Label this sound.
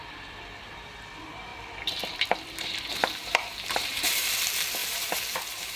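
frying food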